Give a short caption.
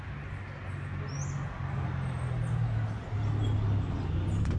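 Car engines running on a city street, with a low steady hum of traffic.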